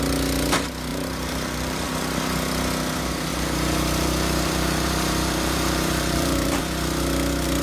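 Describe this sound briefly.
Small gasoline engine driving a hydraulic log splitter runs steadily. About half a dozen sharp cracks are spread through it as ash rounds burst apart against the wedge.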